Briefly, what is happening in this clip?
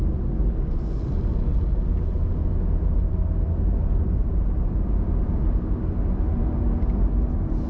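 Steady low road and tyre rumble of a car cruising on a highway, heard from inside the cabin.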